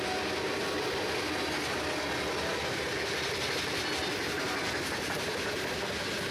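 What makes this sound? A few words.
freight train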